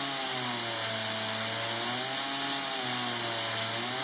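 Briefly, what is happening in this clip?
Dolmer pneumatic chainsaw, driven by compressed air at 5 bar, cutting timber: a loud hiss of exhausting air over a motor note whose pitch rises and falls again and again as the saw works.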